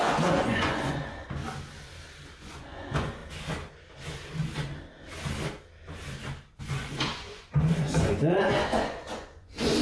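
A notched trowel scraping and spreading adhesive across the back of a plastic tub surround panel, in a series of irregular strokes.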